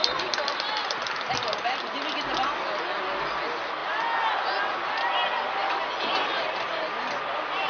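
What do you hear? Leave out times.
Spectators chattering and calling out along a football sideline, with two loud, steady, high whistle blasts.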